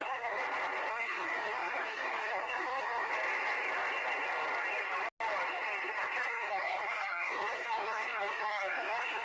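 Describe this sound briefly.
Galaxy CB radio receiving a crowded channel: garbled, unintelligible voices and warbling whistles over steady, thin-sounding static.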